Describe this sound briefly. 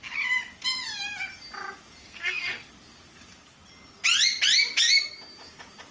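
A pair of Indian ringneck parakeets calling and chattering: repeated bursts of fast, pulsed high calls, several of them loud and some sliding down in pitch, with quieter chatter in between.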